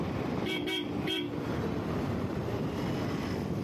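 JCB 3DX backhoe loader's diesel engine running steadily as it drives along the road, with a vehicle horn tooting three short times about half a second in.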